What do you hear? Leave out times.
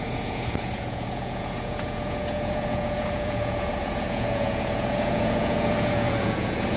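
Heavy equipment engine running steadily nearby, with a whine that wavers up and down in pitch a few times.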